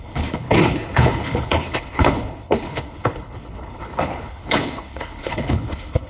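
Plastic airbox being knocked and pushed into its mounting points in a car's engine bay: about ten irregular knocks and clunks, the loudest about half a second in.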